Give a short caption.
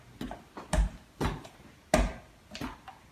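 A rolling pin knocking and rolling on a countertop as tortilla dough is rolled out.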